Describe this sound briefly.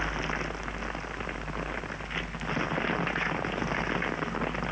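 Gunfire in a shootout: scattered sharp gunshots, some much louder than others, over a steady crackling hiss.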